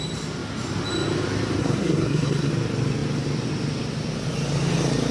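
A motor running nearby with a steady low hum that grows louder from about two seconds in.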